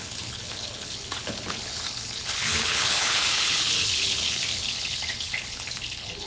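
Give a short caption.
Rohu fish pieces sizzling in hot oil in a frying pan as they are lifted out.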